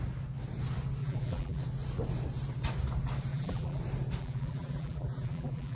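A cloth wiping a whiteboard clean, a steady run of quick rubbing strokes, after a short knock at the very start.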